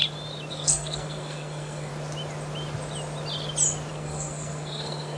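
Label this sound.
songbird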